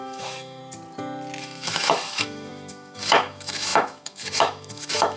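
Chef's knife mincing onion on a wooden cutting board: sharp knocks of the blade striking the board. There is one cut about one and a half seconds in, then a steady run of cuts about every half-second from around the middle.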